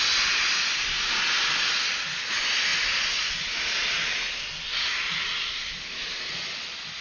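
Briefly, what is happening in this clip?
Steam locomotive 7822 'Foxcote Manor', a GWR Manor class 4-6-0, pulling slowly away with its cylinder drain cocks open.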